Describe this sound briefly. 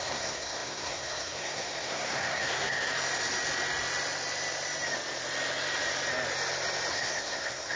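Corded electric drill running steadily as the motor of a homemade string trimmer, a steady high whine from the spinning drive.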